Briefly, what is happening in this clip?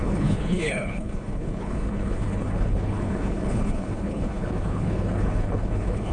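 Steady low drone of a car's engine and tyres at highway speed, heard inside the cabin.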